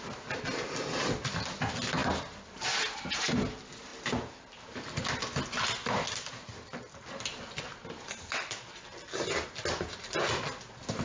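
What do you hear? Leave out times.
Grill parts and packaging being handled in a cardboard box: irregular knocks, rustles and light metal clinks.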